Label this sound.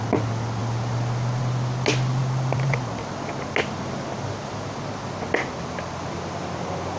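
stick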